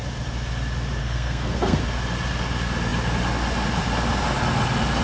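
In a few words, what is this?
diesel train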